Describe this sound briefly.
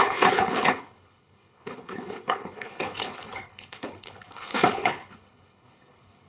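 Cardboard Playmobil box and its small plastic pieces being handled.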